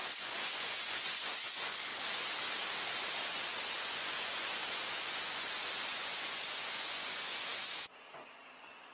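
Aluminium stovetop pressure cooker hissing steadily and loudly as steam escapes from its valve: it is sealed and cooking at full pressure. The hiss cuts off suddenly about seven and a half seconds in, leaving quiet room tone.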